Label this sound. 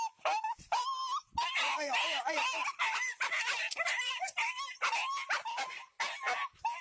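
dog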